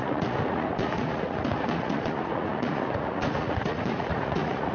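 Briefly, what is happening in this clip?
Large fireworks display: shell bursts and bangs follow one another over a continuous rumble.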